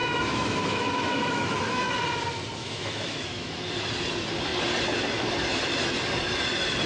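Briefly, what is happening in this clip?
Diesel freight trains passing with their air horns.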